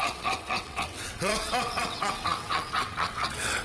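A male demon's menacing laugh: a long run of rapid 'ha-ha' bursts, about four a second, rising and falling in pitch.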